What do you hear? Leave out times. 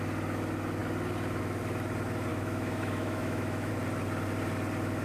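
Motorboat engine running steadily under way, heard from on board over the rush of the wake.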